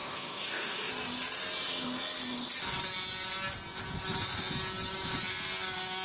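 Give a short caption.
Handheld power tools cutting into a laminated timber boat stem, hogging out wood for the rabbet: a steady running cut.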